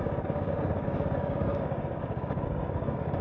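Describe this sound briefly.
A small engine running steadily.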